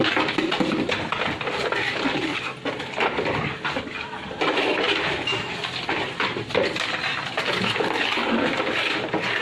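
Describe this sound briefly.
A Rottweiler tussling with a plastic container on concrete: the container scrapes and clatters without a break, with many small knocks and sounds from the dog mixed in.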